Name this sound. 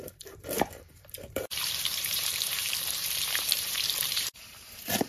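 kitchen knife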